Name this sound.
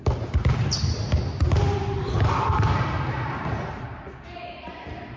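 volleyball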